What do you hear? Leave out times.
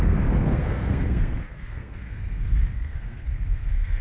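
Wind buffeting the microphone of a skier's camera while skiing downhill.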